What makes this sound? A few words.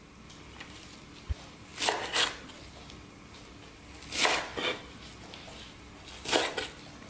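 knife chopping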